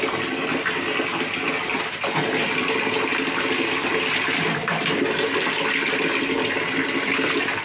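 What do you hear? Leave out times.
Water poured from a plastic dipper over a small animal, splashing steadily onto a wet concrete floor.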